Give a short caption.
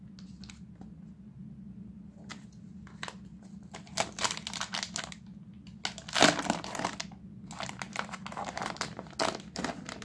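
A hard plastic toy foam-dart blaster being handled, giving a string of sharp clicks and knocks and two dull thumps.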